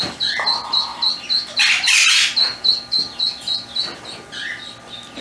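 A rapid series of short, high chirps at one steady pitch, about four a second, with a louder noisy burst about one and a half seconds in.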